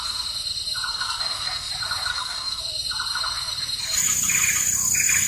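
Swamp ambience: a steady high-pitched insect drone with a short animal call repeating about once a second. About four seconds in it changes to a higher insect chirring.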